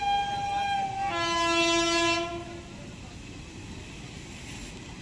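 Train horn sounding a higher note, which stops about a second in, then a louder, lower note held for about a second and a half. Under it runs the steady rumble of passenger coaches rolling along the rails.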